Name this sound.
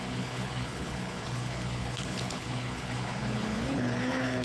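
fan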